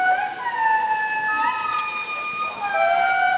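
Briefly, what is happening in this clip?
Indris singing in chorus.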